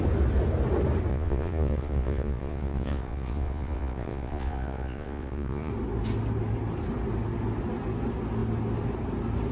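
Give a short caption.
Toei 6300-series train's Mitsubishi GTO-VVVF inverter whining as it accelerates, heard inside the car.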